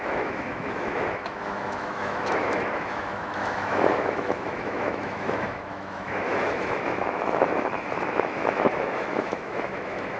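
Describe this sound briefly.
Wind buffeting the microphone of a camera on a moving bicycle, over steady road noise.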